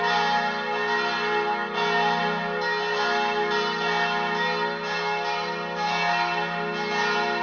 St. Isztvan Basilicas bells recorded from the window at the fourth floor of adjacent building.